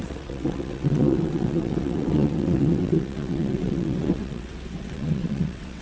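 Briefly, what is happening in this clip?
A long roll of thunder rumbling over steady rain.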